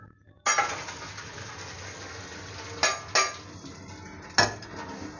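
Water poured off from a steel pot into a strainer at the sink, a steady splashing that starts suddenly about a second in, draining half-boiled elephant foot yam pieces. The steel pot clanks against the strainer and sink a few times.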